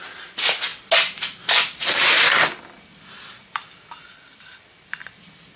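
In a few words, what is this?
packaging and parts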